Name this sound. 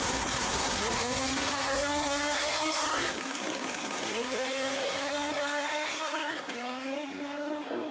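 drag car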